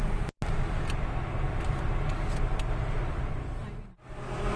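Car cabin noise at highway speed: a steady low rumble of engine and tyres on the road. It cuts out for an instant about half a second in and dips briefly near the end.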